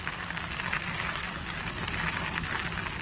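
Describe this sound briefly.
Bicycle tyres rolling over a forest trail, a steady crackling crunch, with wind rumbling on the microphone.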